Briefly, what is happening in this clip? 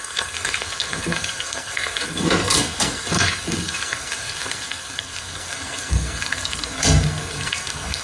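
Battered chicken pieces deep-frying in hot oil: a steady sizzle. A few sharp clinks and knocks come from a wire spider skimmer working in the pan as the pieces are lifted out.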